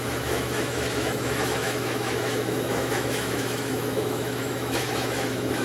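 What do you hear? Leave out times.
High-velocity pet blow dryers running steadily, a motor hum under a rush of air, blowing through a husky puppy's coat after its bath.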